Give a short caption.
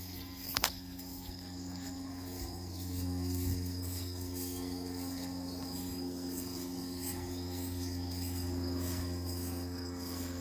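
A steady low hum with even overtones.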